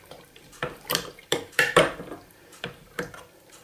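A spoon stirring soaked plums in a large glass jar, knocking and scraping against the glass in irregular clinks that are loudest in the middle.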